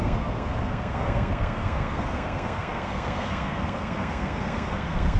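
A steady, distant drone of engine noise with no clear tone.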